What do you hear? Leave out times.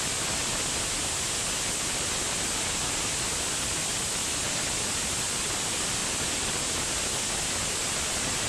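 Loud, steady rushing hiss of airflow over a camera mounted under the wing of a small airplane in flight, with no engine tone standing out and no change throughout.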